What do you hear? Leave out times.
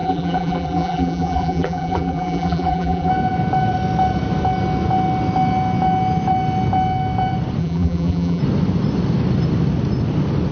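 A JR 205 series electric commuter train passes close by, its wheels clicking over the rail joints.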